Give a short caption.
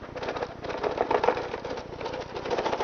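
Cardboard doll-accessory box being handled and pried at by hand: quick scratchy rustling and scraping of the cardboard.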